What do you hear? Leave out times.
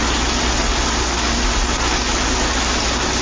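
Steady rain falling on a wet hard surface.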